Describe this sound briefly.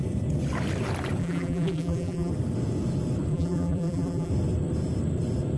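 Water sloshing and splashing steadily, as from wading through shallow swamp water.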